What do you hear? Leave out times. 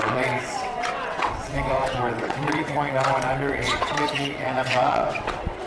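Several sharp pops of pickleball paddles striking the plastic ball during a rally, with people talking over them.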